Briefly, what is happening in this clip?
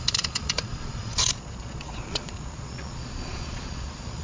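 Wiring work being handled by hand.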